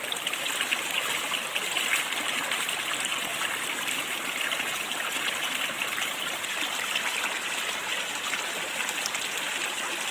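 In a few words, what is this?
frying oil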